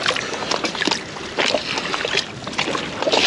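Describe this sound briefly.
Water slapping and sloshing against the hull of a drifting jet ski, with scattered knocks and rustles of gear being handled on board.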